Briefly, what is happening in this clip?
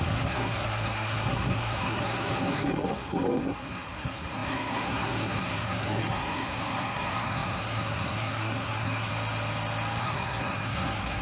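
Mercedes-Benz MBE 900 7.2-litre inline-six turbo diesel in a Freightliner M2 truck idling steadily.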